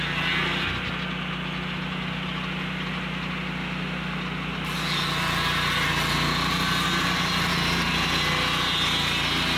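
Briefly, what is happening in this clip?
Lucas Mill portable sawmill running, its gasoline engine driving the circular blade as it saws through a log.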